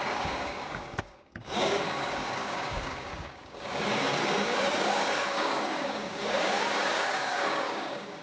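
Sur Ron Light Bee electric motor spinning the rear wheel on a stand as the throttle is twisted. Its whine rises and falls in pitch several times and briefly drops away about a second in. The newly calibrated Domino throttle is working with the KO controller.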